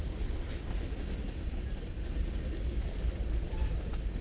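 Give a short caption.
Freight train of boxcars and covered hopper cars rolling past close by: a steady low rumble of steel wheels on rail, with faint clicks.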